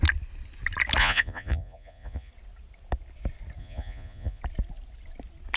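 Water splashing and sloshing against a camera held at the surface, then the muffled sound of the camera underwater with scattered faint clicks, and another splash near the end.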